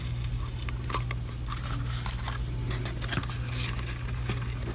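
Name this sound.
cardboard handling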